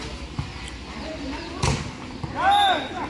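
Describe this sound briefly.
Volleyball being played.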